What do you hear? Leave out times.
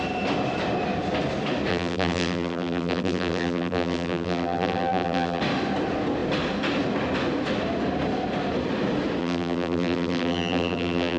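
Passenger train running along the track, its wheels clattering steadily over the rails.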